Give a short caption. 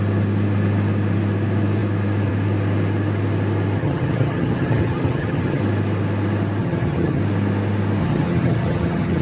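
Steady cabin drone of a small propeller aircraft in flight: a strong, constant low hum from the engines and propellers over a steady rush of air noise, with no change in pitch.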